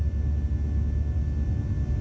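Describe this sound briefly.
Boeing 737-700's CFM56-7B jet engines and airflow heard inside the cabin during the climb after takeoff: a steady deep rumble with several steady whining tones above it.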